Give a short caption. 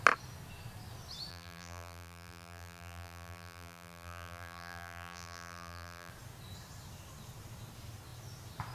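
Outdoor forest ambience with scattered short bird chirps over a steady low background hum.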